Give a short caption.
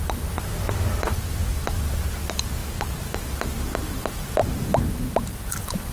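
Close-miked ASMR mouth sounds.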